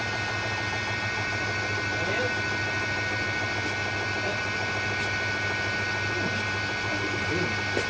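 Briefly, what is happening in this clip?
Candy RapidO washing machine in its final spin.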